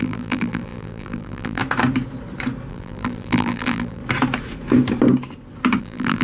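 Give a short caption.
Irregular hard plastic clicks and knocks as a Black+Decker cordless drill's battery pack is handled and pushed into the drill's base.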